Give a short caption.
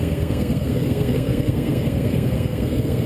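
Racing lawnmower engines idling: a steady, low, even drone without revving.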